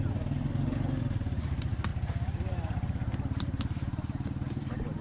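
An engine idling steadily close by, with low voices and a few sharp taps over it.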